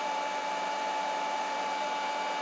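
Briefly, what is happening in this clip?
Two cordless brushless rotary polishers, a Hercules 20V and a Flex, running unloaded at full speed with their triggers locked on: a steady motor whine with a strong, even high tone, the Hercules higher-pitched and more piercing on the ear.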